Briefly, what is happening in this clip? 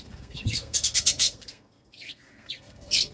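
A flock of budgerigars chirping and chattering, with wing flutters as birds hop and land between perches.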